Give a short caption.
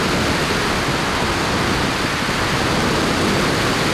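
Wind rushing over the onboard camera of a Cularis RC glider in flight, a loud steady hiss.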